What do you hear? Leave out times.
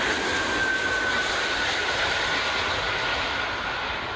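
Antonov An-124's four turbofan jet engines as the freighter passes low on approach.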